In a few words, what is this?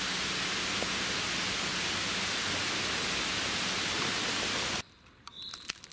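noise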